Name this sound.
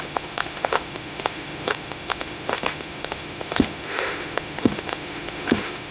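clicks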